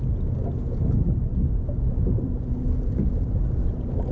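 Wind blowing across the microphone: a loud, steady, low rumbling noise.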